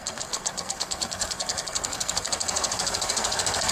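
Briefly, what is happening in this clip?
Super 8 film projector running with a fast, steady mechanical clatter.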